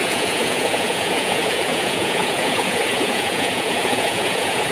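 Small mountain stream rushing over rocks in a little cascade: a steady rush of white water.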